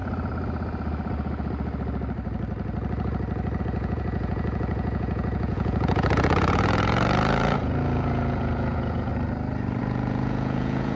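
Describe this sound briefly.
Yamaha V-Star XVS650 bobber's V-twin engine running while riding, its pitch climbing and dropping again and again as it accelerates through the gears and eases off, with several louder surges under hard throttle.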